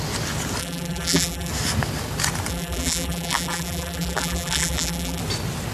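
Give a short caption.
Headphone ear pad being stretched and pressed onto its plastic ear cup by hand: faint scattered clicks, creaks and rustles.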